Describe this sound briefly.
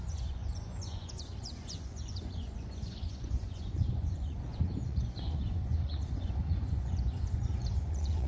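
Birds chirping and calling in the trees: many short, high, downward-sweeping calls repeated throughout, over a steady low rumble.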